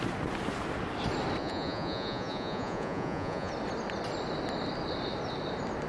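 Outdoor mountain ambience: a steady, even rushing hiss, with a high, shrill animal call that starts about half a second in and holds on, pulsing gently.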